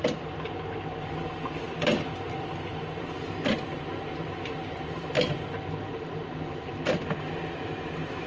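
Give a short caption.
Onion halves dropped one at a time into a Thermomix's stainless-steel mixing bowl.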